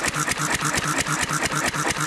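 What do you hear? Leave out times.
Antique Cushman Cub single-cylinder, throttle-governed stationary engine running steadily on paraffin lamp oil, a rapid even firing, with its needle valve turned rich so that it runs smoky.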